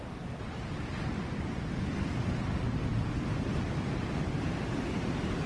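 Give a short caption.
Ocean surf breaking over rocks and washing up the beach.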